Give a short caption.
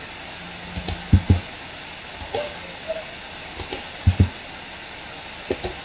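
Computer mouse buttons and keyboard keys clicking: about a dozen quiet, irregular clicks.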